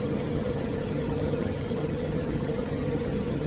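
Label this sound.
buffing wheel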